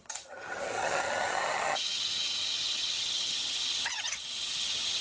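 Hair dryer switched on: its motor whines up to speed, then from about two seconds in it runs as a loud, steady blowing hiss with a high whine over it, dipping briefly about four seconds in.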